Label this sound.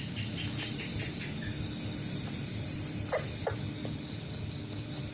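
cricket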